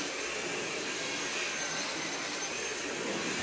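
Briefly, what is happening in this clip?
Cordless stick vacuum cleaner running steadily with a high motor whine while vacuuming the floor.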